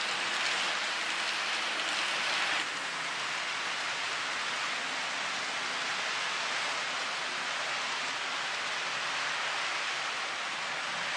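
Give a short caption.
HO scale model train running on the layout: a steady hiss of the cars' wheels rolling on the track and the locomotive's motor.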